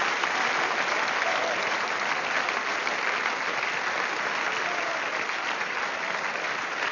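Audience applauding: dense, steady clapping from a large hall crowd that eases off slightly toward the end.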